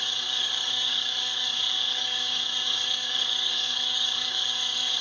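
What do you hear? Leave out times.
Leaf blower running steadily, blowing air into a homebuilt turbocharger turbojet with a steady mix of whining tones.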